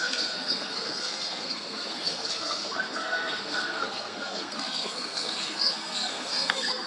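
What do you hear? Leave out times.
Morning bird chorus: many small birds chirping and twittering at once in quick, overlapping calls, over a steady background hum.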